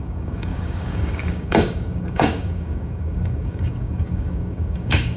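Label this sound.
light switch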